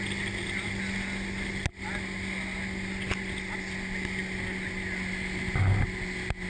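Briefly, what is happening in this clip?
Motorboat engine running steadily at towing speed over the rushing, splashing wake.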